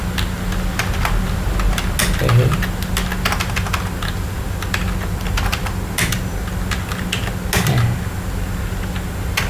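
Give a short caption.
Computer keyboard being typed on: irregular key clicks at an uneven pace.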